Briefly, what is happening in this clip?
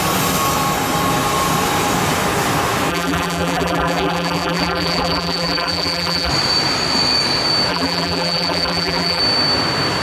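Freight train hauled by RENFE class 269 electric locomotives passing, its wagons rolling by with a steady rumble.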